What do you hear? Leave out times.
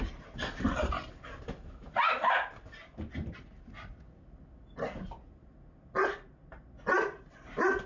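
Dogs barking during rough play: about a dozen short, sharp barks spread out with gaps between them, and panting in between.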